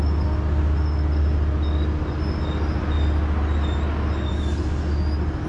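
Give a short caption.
Metrolink commuter train horn.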